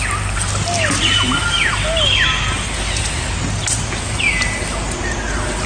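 Several short, high, whistly animal calls that glide down in pitch, one after another, with a single sharp click about four seconds in.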